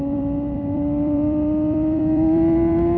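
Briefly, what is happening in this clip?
BMW S1000RR's inline-four engine accelerating hard.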